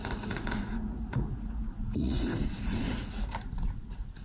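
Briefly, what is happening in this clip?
Pages of a thick paper booklet being turned by hand: soft rustling and sliding of paper, with three sharper page flaps spread through.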